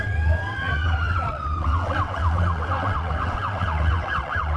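Police vehicle sirens. A wail rises and holds near its top pitch, then slowly sags, with another siren's sweeps overlapping at the start. About one and a half seconds in, it switches to a fast yelp of about four sweeps a second.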